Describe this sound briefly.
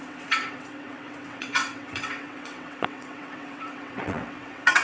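Metal spatula scraping and clinking against a stainless steel pan while stirring ginger in oil.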